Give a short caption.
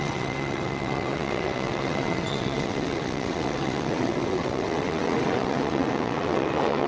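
An R160 subway train pulls away from the platform and runs off into the tunnel.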